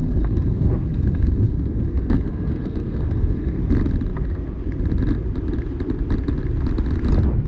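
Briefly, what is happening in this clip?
City street traffic heard from a moving bicycle: a steady low rumble of passing cars and road noise.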